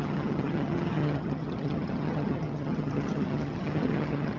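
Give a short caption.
Wind buffeting the microphone in a heavy, uneven rumble, with choppy water washing against shoreline rocks underneath.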